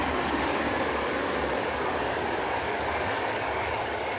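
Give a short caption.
Electric-locomotive-hauled passenger train running across a concrete viaduct.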